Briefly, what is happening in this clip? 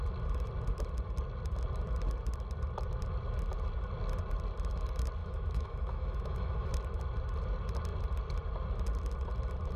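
Wind buffeting a handlebar-mounted GoPro on a road bike rolling along pavement, mixed with road rumble from the tyres, steady, with scattered clicks and rattles throughout.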